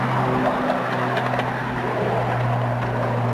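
A 10.25-inch gauge miniature railway train running, heard from a riding truck: a steady rumble of wheels on rail under a steady low hum, with a few faint ticks.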